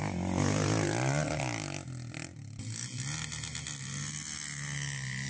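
Off-road motorcycle engine revving, its pitch rising and falling, loudest about a second or two in.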